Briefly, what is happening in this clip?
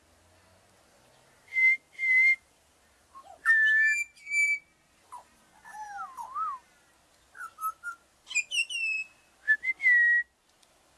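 Juvenile pied butcherbird singing: a series of clear whistled notes, many sliding down or rising and falling in pitch, given in short phrases with pauses between them.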